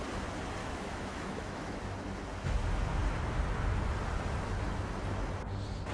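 Wind rushing over the microphone and small waves washing onto a sandy shore, a steady hiss that turns heavier and louder in the low end about two and a half seconds in.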